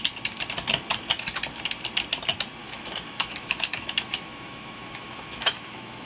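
Typing on a computer keyboard: a quick run of keystrokes for about five seconds, then a pause and one single louder click.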